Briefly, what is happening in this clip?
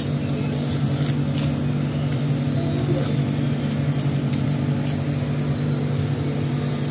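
Small knife scraping and clicking as potatoes are peeled by hand.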